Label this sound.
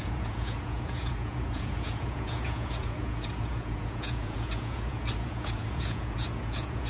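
ratchet wrench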